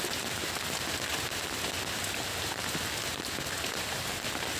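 Steady rain falling on the leaves of trees, an even hiss dotted with many sharp drops.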